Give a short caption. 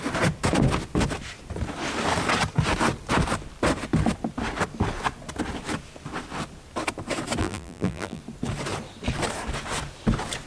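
A foam insert being pushed and settled by hand into a hard rifle case: irregular rustling and scuffing of foam rubbing against foam and the case walls, with scattered soft knocks.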